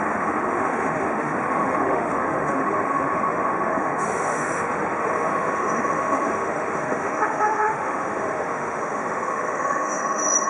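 Passenger train of Corail and Lunéa couchette coaches rolling slowly past, a steady rumbling run of wheels on rail with a thin steady whine over it. A short hiss comes about four seconds in.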